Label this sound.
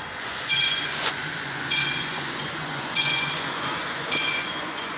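crossing bell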